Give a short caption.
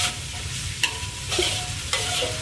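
Metal spatula scraping and knocking against a steel wok as dried shrimp and chilies are stir-fried in oil, over a steady sizzle. Some strokes ring briefly against the wok.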